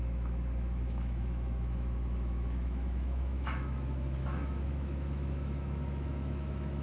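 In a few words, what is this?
crane engine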